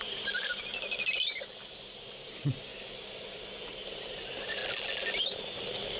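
Lesser horseshoe bats squeaking: two bouts of rising and falling squeaky chirps, about half a second in and again around four and a half seconds in, over a steady hiss.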